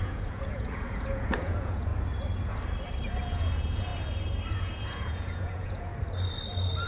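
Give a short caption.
Birds calling outdoors in short repeated notes, over a steady low rumble.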